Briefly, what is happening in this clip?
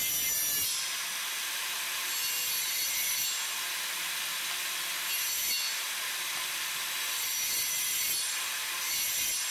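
A circular saw mounted under a homemade wooden saw table, running with a steady high whine as small blocks of wood are fed through it again and again; the sound swells each time the blade cuts into the wood.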